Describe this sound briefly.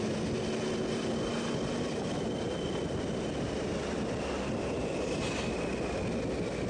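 Triumph Sprint ST 1050's three-cylinder engine running at a steady road speed, its note rising and falling gently, under a constant rush of wind. A faint high whine drifts slowly up and down in pitch.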